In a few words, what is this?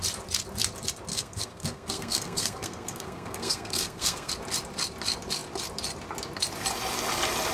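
running water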